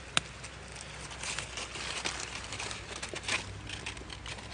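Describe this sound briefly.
Dry leaves and straw of a ground nest crackling and rustling as a gloved hand moves among the eggs.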